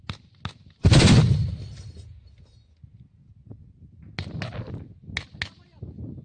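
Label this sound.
autocannon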